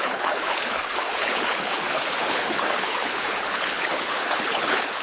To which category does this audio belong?
Soundscapes > Nature